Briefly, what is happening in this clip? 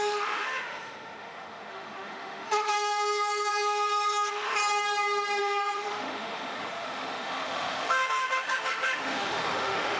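Truck air horns blowing several long blasts in a row, the last one short and broken, as tractor-unit lorries drive slowly past.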